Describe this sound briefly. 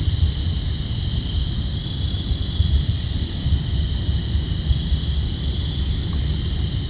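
Steady night chorus of crickets: a continuous high trill with a fainter pulsing trill just below it, over a low rumble.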